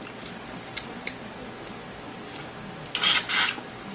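Crab eating by hand: faint clicks and cracks of crab shell being broken and picked apart, with two short noisy bursts a little after three seconds in.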